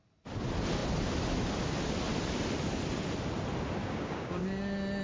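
Steady rush of ocean surf and wind on the coast, cutting in abruptly about half a second in after a moment of near silence.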